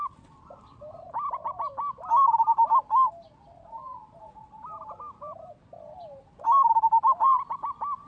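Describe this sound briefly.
Zebra dove (perkutut) cooing over and over.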